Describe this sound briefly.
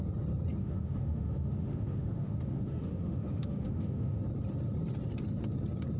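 Steady engine and airflow roar heard inside the passenger cabin of an Airbus A320-family airliner climbing out after takeoff, mostly a deep, even rumble.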